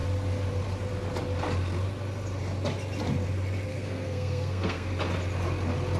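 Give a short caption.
Heavy diesel engine of an earthmoving machine such as a JCB running steadily, with scattered knocks and clanks from demolition work.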